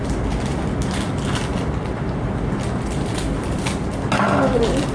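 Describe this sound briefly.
Foil blind-bag wrapper being handled and torn open by hand: scattered small crackles and clicks of the packet.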